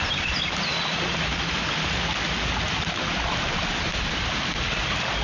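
Steady hiss of rain falling on and around a creek, with the water's flow mixed in. A brief click right at the start.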